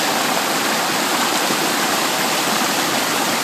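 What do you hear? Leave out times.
A shallow, rocky stream running: a steady, even rush of water.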